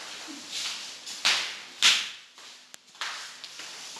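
About four sudden swishes and knocks that fade quickly, the loudest about two seconds in, from students moving about a classroom and handling books and folders.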